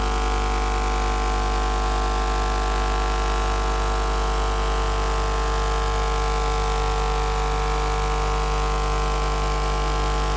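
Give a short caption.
Steady electrical mains hum, a low buzz with many overtones and a faint hiss underneath, unchanging throughout.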